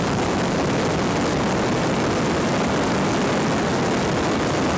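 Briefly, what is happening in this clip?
A steady engine running without let-up.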